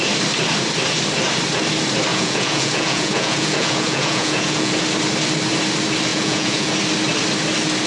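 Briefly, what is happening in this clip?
Bacon frying in a pan on a gas burner: a steady sizzle with crackling, over a low steady hum.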